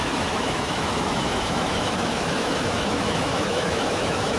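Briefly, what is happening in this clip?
Hot-spring water rushing steadily down over rocks.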